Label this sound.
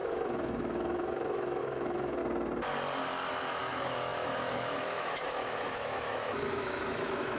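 reciprocating saw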